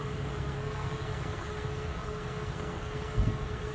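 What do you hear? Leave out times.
Steady motor hum holding one constant tone.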